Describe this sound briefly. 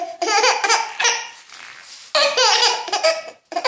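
A baby laughing in short, high-pitched bursts, in about three runs with brief pauses between them.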